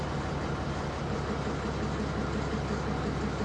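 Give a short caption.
A diesel locomotive's engine idling steadily, heard from inside its cab as an even low hum.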